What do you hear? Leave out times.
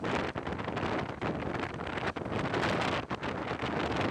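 Strong wind buffeting the microphone on a boat at sea, over the running boat engine and waves, loud and uneven with brief dips.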